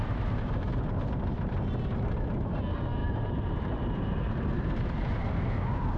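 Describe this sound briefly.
Cheetah Hunt launched steel roller coaster train in motion: a steady rush of wind over the microphone and the train's running rumble.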